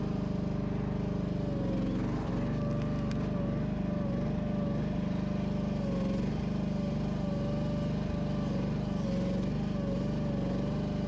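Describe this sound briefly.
Small engine of a cheap Chinese mini excavator running steadily, with a high whine that dips and recovers again and again.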